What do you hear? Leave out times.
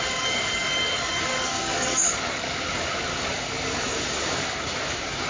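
Woodmaster three-head CNC mortising machine running, its spindles giving a steady whine as they cut mortises into curved wooden chair parts.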